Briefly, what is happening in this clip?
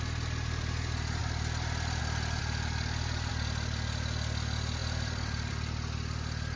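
BMW 335i's N54 twin-turbo inline-six idling steadily.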